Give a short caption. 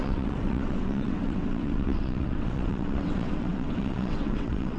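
Steady rumble of riding a bicycle down a street: wind rushing over the camera microphone and tyres rolling on rough pavement.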